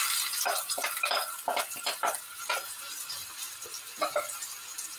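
Marinated chicken pieces tipped from a bowl into a pan of hot coconut oil and chillies, sizzling as they land. A quick string of clicks and knocks against the pan follows over the first few seconds, with two more about four seconds in.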